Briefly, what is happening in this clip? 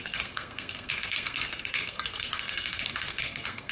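Fast, continuous typing on a mechanical keyboard with Gateron CJ linear switches, GMK Honor Dark keycaps and an FR4 half plate: a dense stream of crisp key clacks.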